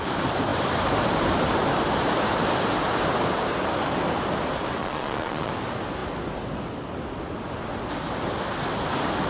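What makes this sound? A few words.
ocean waves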